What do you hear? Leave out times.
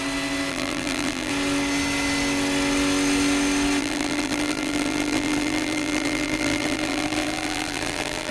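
A Porsche race car's engine heard from inside the cockpit at high revs.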